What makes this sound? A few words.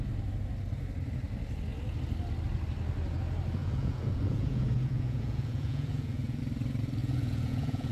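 vehicle engine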